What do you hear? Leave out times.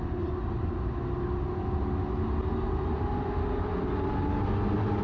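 EP07 electric locomotive hauling a passenger train out of the station, its motor whine rising slowly in pitch and growing louder as it picks up speed, over the rumble of the train.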